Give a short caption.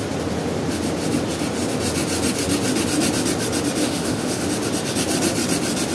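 Coloured pencil shading on paper.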